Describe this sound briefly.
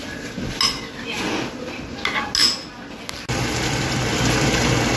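A metal spoon clicking sharply against a ceramic bowl a few times as eggs are beaten.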